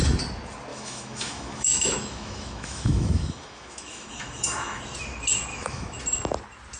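Loose metal bolts handled on a workbench, clinking several times with short, high ringing notes. Two dull thumps, the louder one at the start and another about two and a half seconds in.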